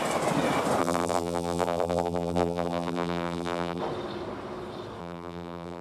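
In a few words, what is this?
train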